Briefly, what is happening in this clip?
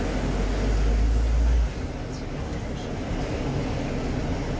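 A bus moving through city traffic: steady engine and road rumble, with indistinct voices.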